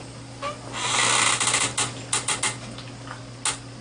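Two salukis play-fighting on a blanket-covered couch: a scuffling, rasping burst lasting about a second, then a run of sharp clicks, four close together and one more near the end.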